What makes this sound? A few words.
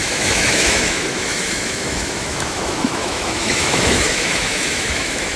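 ocean waves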